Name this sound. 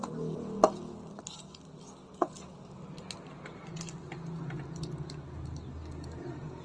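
cooking pot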